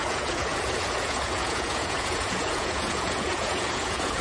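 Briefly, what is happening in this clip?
Shallow rocky stream running over stones, a steady babbling rush of water with no letup.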